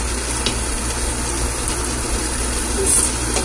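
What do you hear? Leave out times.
Pot of salted water simmering with a steady bubbling hiss, while a plastic slotted spoon is dipped through it to scoop out cooked potato gnocchi.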